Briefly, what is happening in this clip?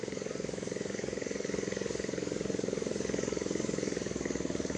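Outdoor ambience: a steady low hum, like distant engine traffic, that slowly grows louder.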